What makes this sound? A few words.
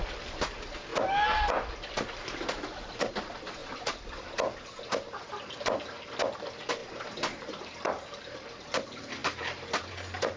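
knife chopping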